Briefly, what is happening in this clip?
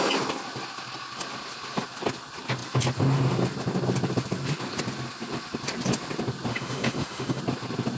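Clothes and hangers being handled on a laundry drying rack: irregular clicks and knocks with fabric rustling.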